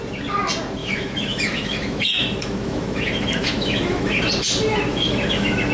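Birds chirping in short, scattered notes, with a few sharp clicks among them.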